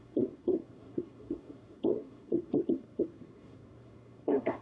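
Pen tapping and knocking on an interactive whiteboard surface during handwriting: a string of short, sharp taps, about a dozen in the first three and a half seconds, then a louder cluster of knocks near the end.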